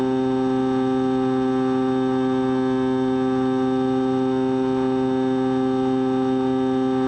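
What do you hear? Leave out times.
X-8 flying wing's electric motor and pusher propeller running at a steady cruise throttle, heard from aboard: a loud, unchanging buzzing drone with many overtones.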